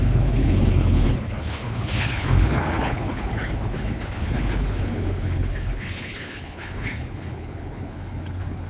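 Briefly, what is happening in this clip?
A heavy semi-trailer truck loaded with hay bales drives past close by.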